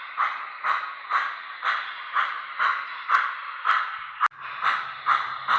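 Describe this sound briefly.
MTH Premier O-gauge 4-4-0 American model steam locomotive running.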